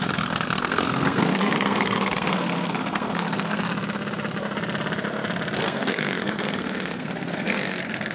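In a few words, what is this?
mini bike engine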